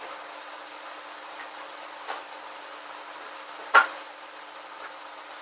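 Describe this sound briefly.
Three short light knocks.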